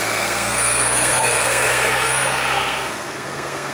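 A city bus driving past in street traffic, its engine running under a thin high whine that rises. About three seconds in, the sound drops to a quieter, steady city background.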